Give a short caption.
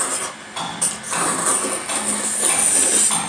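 Chopsticks clicking and scraping against a stainless steel bowl of noodles, with stretches of hissy slurping as the noodles are eaten.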